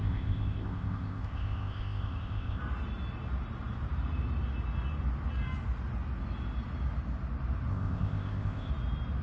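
Steady low background rumble, with no clear single event.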